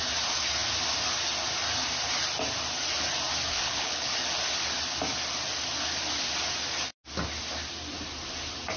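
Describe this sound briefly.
Onions and ground coconut masala frying in oil in a metal kadai, stirred with a wooden spatula that scrapes and taps against the pan.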